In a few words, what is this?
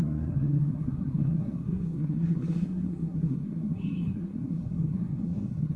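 background rumble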